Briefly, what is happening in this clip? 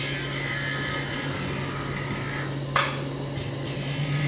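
Wood lathe running with a steady hum while a carbide-tipped turning tool cuts the spinning wood, throwing shavings; the cutting noise swells and fades with each pass of the tool.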